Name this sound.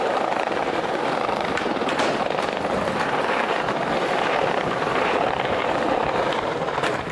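skateboard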